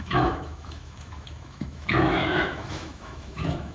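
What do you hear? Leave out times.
Pigs in a pen grunting, in a string of separate calls of varying length.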